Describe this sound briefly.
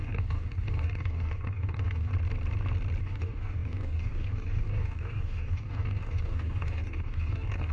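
Can-Am Outlander 1000 XT-P ATV's V-twin engine running steadily while riding at a constant cruising speed, heard from a camera on the machine with a heavy, fluctuating wind rumble on the microphone.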